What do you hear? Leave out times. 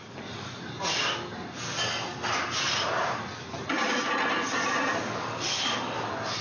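Weight-room noise: indistinct voices and shuffling.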